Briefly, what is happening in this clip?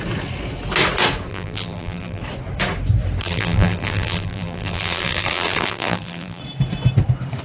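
Cardboard box and paper wrapping handled while an iPad is unboxed.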